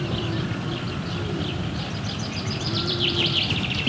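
House sparrows chirping, with scattered single chirps and then a quick run of chirps in the second half, over a steady low background rumble.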